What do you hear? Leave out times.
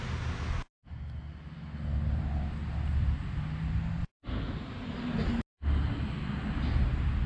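Turbocharged Honda D16 four-cylinder engine running steadily, heard in several short clips joined by abrupt cuts.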